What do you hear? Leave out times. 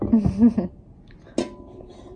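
Brief quiet vocal sounds.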